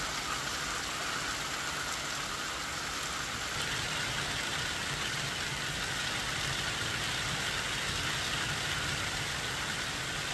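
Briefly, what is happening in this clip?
Heavy rain pouring down, a loud, even hiss that changes tone abruptly a few times.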